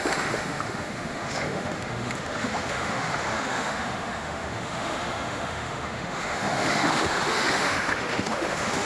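Small waves lapping and washing up onto a sandy beach, growing louder for a couple of seconds about two-thirds of the way through, with some wind on the microphone.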